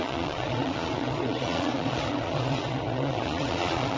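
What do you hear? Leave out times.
Plastic film squeezing machine running: a steady mechanical hum with low steady tones from its motor and screw, as it presses out washed shredded film.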